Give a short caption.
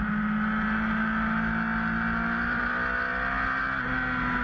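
Yamaha sportbike engine heard from onboard while riding at speed on a race track. The engine note rises and falls through corners and straights.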